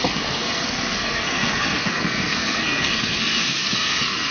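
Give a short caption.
0-6-0 saddle tank steam locomotive and its coaches rolling slowly past into the platform, wheels running on the rails with a steady clatter.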